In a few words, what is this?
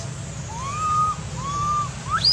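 monkey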